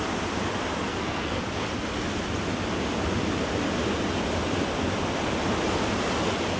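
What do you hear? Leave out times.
Ocean surf breaking on a sandy beach, a steady rushing noise with wind mixed in, the swell still high after a storm.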